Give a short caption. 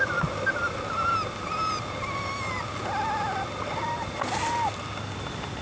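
Border Collie puppies squeaking and whimpering while they nurse.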